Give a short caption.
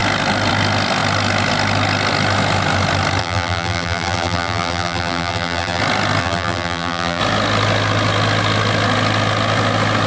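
Belarus 510 tractor's diesel engine running steadily while driving a wheat thresher, the engine and the thresher's machinery making one continuous mechanical drone.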